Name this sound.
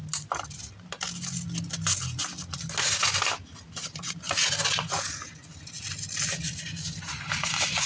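paper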